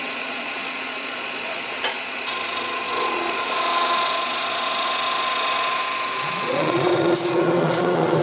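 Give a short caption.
Wood lathe running while a turning tool cuts into a spinning wood-and-resin blank: a steady scraping, rasping cut over the machine's hum.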